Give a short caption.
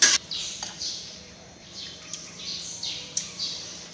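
Small birds chirping repeatedly in the background.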